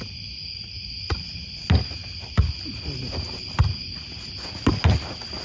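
A boardball ball being struck by hands and bouncing off the board in a rally: about half a dozen sharp smacks from about one and a half seconds in, two in quick succession near the end. Crickets chirp steadily underneath.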